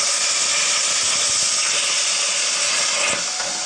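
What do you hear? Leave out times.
CNC plasma cutter torch cutting steel plate.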